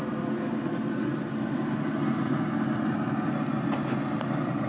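Traeger pellet smoker running with a steady hum from its fan while it smokes at 225 degrees.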